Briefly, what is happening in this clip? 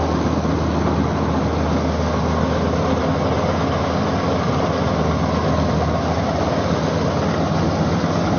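Farm machinery engines running steadily.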